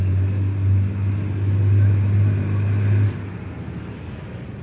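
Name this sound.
traffic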